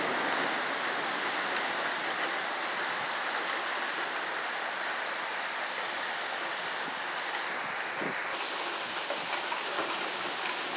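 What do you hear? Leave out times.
Heavy storm rain falling steadily onto a paved square, a continuous hiss of downpour.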